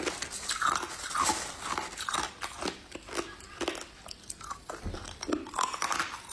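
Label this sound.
ice chewing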